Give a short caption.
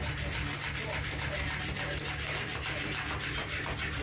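Motorized flopping-fish cat toy running, its plush fish body flapping and rubbing on the carpet in a fast, even rhythm.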